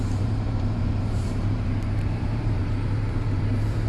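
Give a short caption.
Chrysler 300C engine idling steadily at about 700 rpm in Park, heard from inside the cabin.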